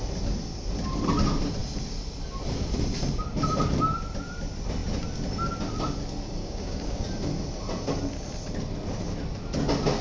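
Electric train running on the rails, heard from inside: a steady rumble with short, high wheel squeals on the curve and a run of clicks and knocks over rail joints near the end.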